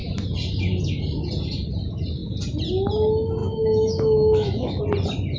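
Small birds chirping and twittering continuously. About halfway in, a long, steady low tone is held for about two seconds.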